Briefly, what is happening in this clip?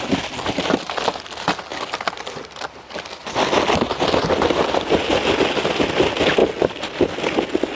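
Dozens of plastic-wrapped Oreo biscuit packets tumbling out of cardboard boxes onto a large aluminium platter and onto each other: a dense run of crinkling and clattering. It comes in three long pours.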